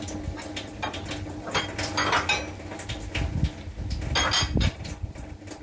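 Pots and kitchen utensils clattering and clinking as they are handled, with a few louder knocks about three and a half and four and a half seconds in, over a faint steady hum.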